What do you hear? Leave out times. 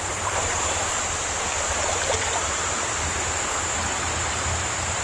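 Creek water flowing steadily, with a low wind rumble on the microphone.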